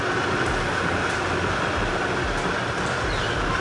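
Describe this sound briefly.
Countertop blender motor running at a steady speed, grinding soaked quinoa, oats and lentils with water into a smooth batter.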